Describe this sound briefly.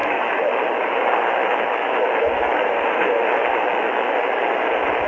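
Shortwave radio reception on an Icom IC-R30 receiver in upper sideband mode: steady static hiss with a weak pirate broadcast faintly audible beneath it.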